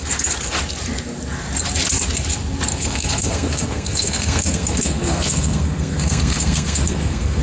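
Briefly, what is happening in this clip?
Wet cloth being rubbed and scrunched by hand in detergent powder, with the wearer's bangles clinking in quick, irregular clicks.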